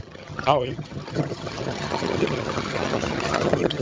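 Wind buffeting a handheld microphone outdoors, building to a steady rush about one and a half seconds in, with scattered voices of people nearby.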